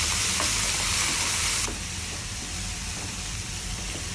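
Chopped onion and tomato sizzling in hot oil in a non-stick frying pan, stirred with a wooden spatula with a few faint taps. The sizzle drops abruptly to a lower, steady level a little under halfway through.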